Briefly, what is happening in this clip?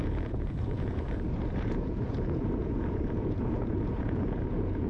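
Wind rushing over the microphone of a camera riding in a bicycle race: a loud, steady low rush.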